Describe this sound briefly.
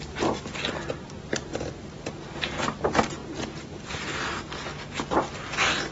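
Paper pages of a large book being turned by hand: a few faint swishes and soft rustles, with small taps of paper between them.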